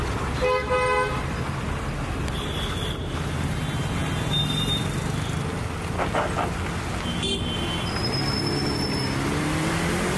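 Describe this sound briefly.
Lamborghini Aventador S's V12 engine running at low revs, rising and falling in pitch several times as the car pulls away and shifts, over street traffic noise.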